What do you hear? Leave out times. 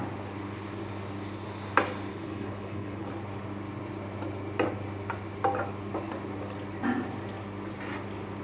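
Papad dough extruder running with a steady low electric hum.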